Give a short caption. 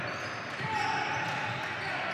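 Youth basketball game sounds in a large gym: a basketball bouncing on the hardwood court under a steady mix of players' and spectators' voices and shouts.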